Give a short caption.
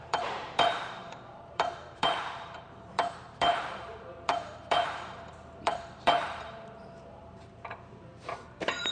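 Hammer striking a chisel set against a steel shaft lock nut, about a dozen ringing metallic blows in quick pairs, tightening the nut to compress the inner races of the pump shaft's bearings.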